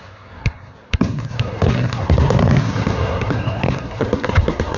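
Fireworks finale: aerial shells bursting in a rapid barrage. Two separate booms are followed, from about a second in, by a dense run of sharp bangs over continuous crackling.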